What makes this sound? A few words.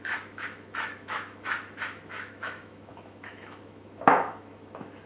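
spice grinder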